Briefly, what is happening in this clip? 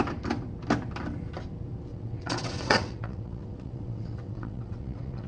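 Torx screwdriver working the case screws in the plastic handle recess of a Macintosh Classic II: a few sharp clicks and taps.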